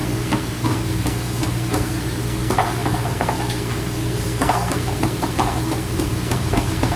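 Keypad buttons on a Sentry Safe biometric pistol safe clicking as they are pressed over and over in quick, irregular succession. These are wrong-code presses meant to simulate someone trying to break in, which drive the keypad into lockout so that it goes dead.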